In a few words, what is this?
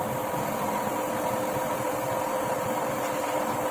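metal lathe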